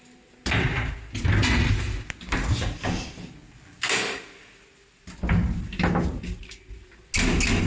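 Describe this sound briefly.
Hinged landing door and doors of an original ZUD passenger lift being opened and shut by hand: a series of bangs, knocks and rattles.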